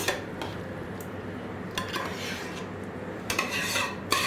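A spoon scraping the inside of a stainless-steel pot as a creamy mixture is emptied into a steel baking dish: a few clinks at first, then a run of louder scraping strokes near the end.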